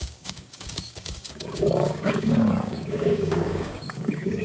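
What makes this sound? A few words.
lion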